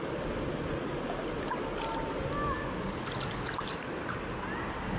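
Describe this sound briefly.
Steady rush of flowing river water.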